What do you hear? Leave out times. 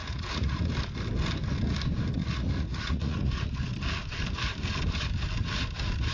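Stanley Jetcut handsaw, a bit blunt, cutting a thin strip of mahogany in quick, even back-and-forth strokes.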